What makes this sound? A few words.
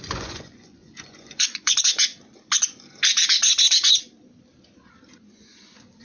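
budgerigar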